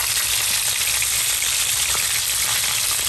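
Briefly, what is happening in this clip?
Hot oil sizzling and crackling steadily around whole galunggong (round scad) shallow-frying in a pan.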